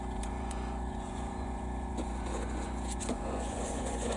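Airbrush compressor running with a steady hum, while a paper towel rustles and rubs against the airbrush's colour cup as it is wiped out, mostly in the second half.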